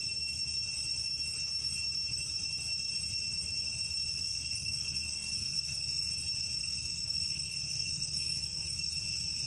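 A steady, loud chorus of insects: a continuous high-pitched drone that never pauses, over a low rumble.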